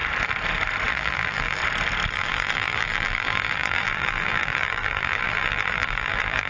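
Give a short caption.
Small open-wheel dirt-track sprint car's engine running steadily at race speed, heard from the driver's helmet camera.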